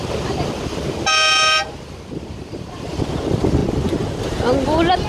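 A boat horn gives one short, loud toot about a second in, over a steady rush of water and wind.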